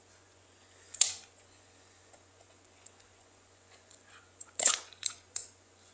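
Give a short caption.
Glass sauce jar being handled and its screw-top lid twisted off: a few short clicks and knocks.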